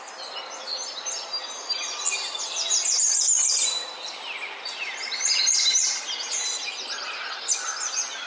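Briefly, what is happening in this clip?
Birds chirping and singing in quick, high trills and calls, coming and going throughout over a faint steady hiss.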